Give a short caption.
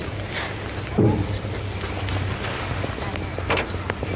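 Canoe paddle strokes, the blade dipping and splashing in calm water.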